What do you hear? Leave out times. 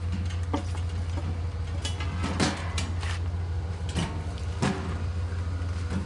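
Scattered knocks and clanks from a five-head bulk vending rack on a metal stand being lifted and carried.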